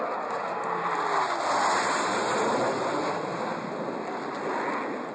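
Blue Angels F/A-18 Hornet jets passing overhead in formation: a loud, rushing jet roar that builds to a peak about two seconds in, then eases off.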